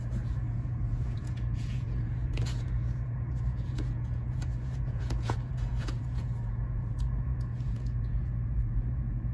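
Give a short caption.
Paper sticker sheets being handled and stickers pressed onto planner pages: scattered soft ticks and rustles over a steady low hum.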